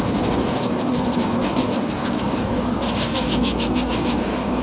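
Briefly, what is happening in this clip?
Paintbrush rubbing over a canvas tool bag: quick, repeated scratchy strokes as acrylic paint is worked in to shade the design.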